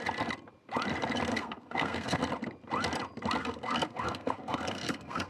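Electric anchor windlass hauling in anchor chain: a rhythmic mechanical stroke repeating about two to three times a second over a steady motor whine, with a brief pause about half a second in.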